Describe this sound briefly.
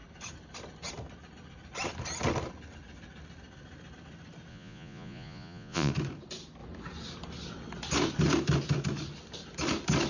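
Redcat 1959 Chevrolet Impala RC lowrider's suspension servos whirring in short bursts, with knocks as the car lifts, tilts and drops onto the wooden bench. A few scattered bursts come early.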